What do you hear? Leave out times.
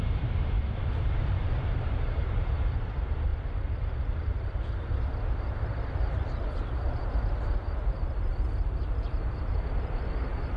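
Jet engines of an Airbus A320-family airliner at takeoff power, a loud steady rushing noise with a heavy low rumble, during the takeoff roll and climb-out.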